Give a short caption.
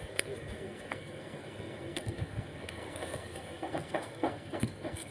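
Clear plastic food containers and lids handled on a counter.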